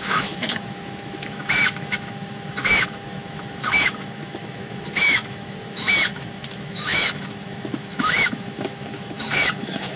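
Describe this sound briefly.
A cordless drill runs in short bursts, driving screws into a plywood cabinet box, with clicks and knocks of wood and tools in between.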